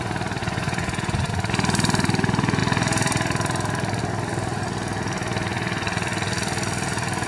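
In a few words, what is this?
power tiller engine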